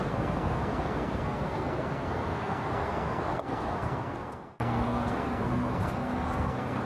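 Comeng electric suburban train running along the track, a steady rumble. A cut about four and a half seconds in brings a steadier low hum.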